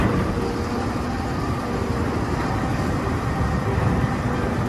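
A vehicle engine sound, a steady low rumble with hiss, which cuts off suddenly at the end.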